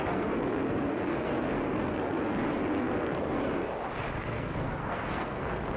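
Wind buffeting the microphone of a moving vehicle, over steady road noise. It is loudest for the first four seconds, then eases slightly.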